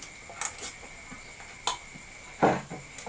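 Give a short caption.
Spoon clicking and scraping against a bowl and plate while eating, a dozen or so irregular light clicks with a faint steady high-pitched tone behind.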